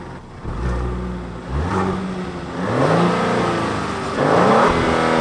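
Genesis GV80's 3.5-litre twin-turbo V6 idling just after start-up, then revved in a few blips that climb in pitch and fall back. The last and loudest comes about four and a half seconds in.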